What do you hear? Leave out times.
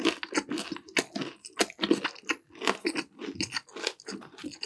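Close-miked crunching and chewing of crispy deep-fried battered pork (tangsuyuk): dense, irregular crackling bites and chews.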